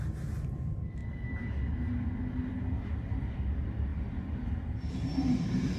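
Steady low rumble heard from inside a Rhaetian Railway electric train as it pulls out of a station, with a faint motor hum.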